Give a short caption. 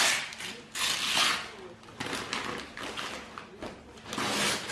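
Paper rustling and tearing in several bursts as a child pulls wrapping paper off a cardboard toy box.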